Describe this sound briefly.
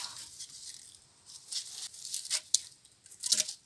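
Wooden poles in a stack scraping, rattling and knocking against one another as one is handled and pulled out.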